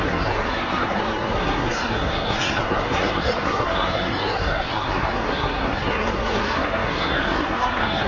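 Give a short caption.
Distant jet airliner taxiing.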